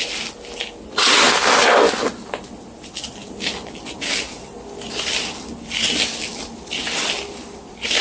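Soil being worked into a pot by hand to build a mound in the middle, with gritty rustling and scraping. There are two louder bursts about a second and a half and one and a half seconds in.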